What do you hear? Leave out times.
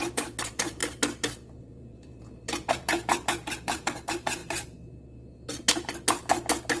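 Wire balloon whisk beating a thin liquid in a stainless steel bowl.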